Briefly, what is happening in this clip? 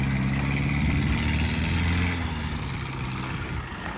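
Toyota Prado 150's engine pulling steadily under load as the 4WD crawls over rutted dirt with its diff locks engaged.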